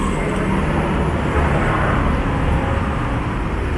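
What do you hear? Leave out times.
Steady rumble of road traffic passing a street-side tram stop, with no distinct single event.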